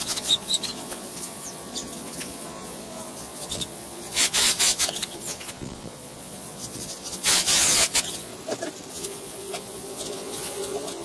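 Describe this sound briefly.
Cordless drill run in three short, stuttering bursts against a bicycle tyre wrapped on a plastic bin wheel, a harsh hissing whirr each time.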